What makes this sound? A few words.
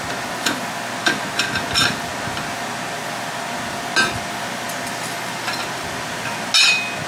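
power driver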